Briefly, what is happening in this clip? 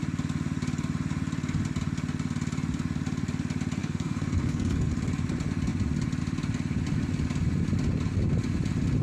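Woodland Mills HM122 portable bandsaw mill's gasoline engine idling.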